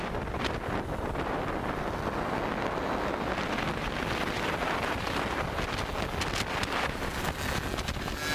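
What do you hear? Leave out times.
Heavy wind buffeting on a helmet-mounted camera's microphone.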